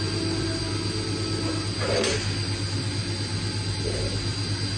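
Bench handling noise: one sharp knock about two seconds in and a softer thud about four seconds in, over a steady low hum.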